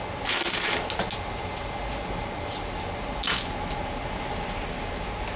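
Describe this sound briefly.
Seashells being handled.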